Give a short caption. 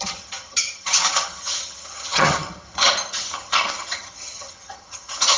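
Kitchen handling sounds at a countertop: a string of small clicks and knocks as a glass and a carton are picked up and set down.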